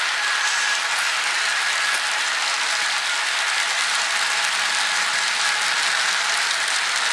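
Model train running on layout track: a steady rattling whir of wheels on rail with a thin, steady motor whine.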